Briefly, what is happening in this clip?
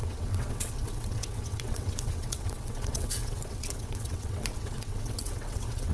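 Wood log fire burning: a steady low rumble of flames with scattered crackles and pops from the logs.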